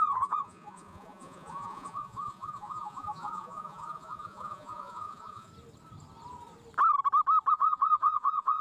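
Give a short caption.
Zebra dove (perkutut) singing its rolling, rapidly pulsed coo, phrase after phrase.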